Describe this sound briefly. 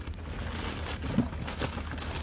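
Clear plastic bag crinkling and rustling as it is handled and pulled off a toy truck.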